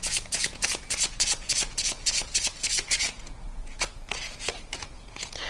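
A deck of oracle cards being shuffled by hand: a quick, dense patter of cards that thins to a few scattered clicks about three seconds in, as a card is drawn.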